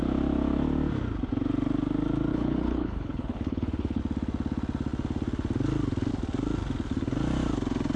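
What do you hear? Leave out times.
KTM 350 EXC-F dirt bike's single-cylinder four-stroke engine running while riding a trail, its revs rising and falling with the throttle.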